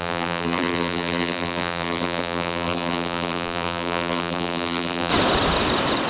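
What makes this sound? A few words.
river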